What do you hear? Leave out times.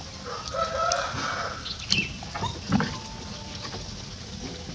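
Outdoor animal sounds.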